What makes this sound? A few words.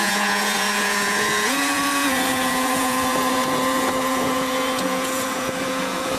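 engine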